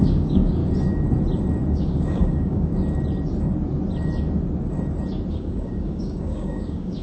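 A low, steady rumble, easing slightly toward the end, with faint birds chirping here and there over it.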